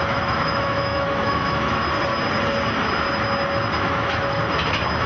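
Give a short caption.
Dyson vacuum cleaner running steadily: an even motor-and-airflow noise with a constant whine.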